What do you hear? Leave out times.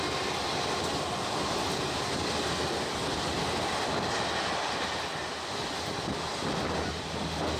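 WAP-7 electric locomotive's horn blasting.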